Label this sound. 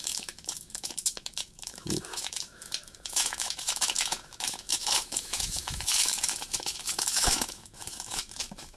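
foil wrapper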